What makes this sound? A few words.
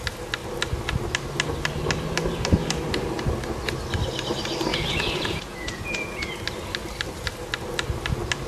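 birds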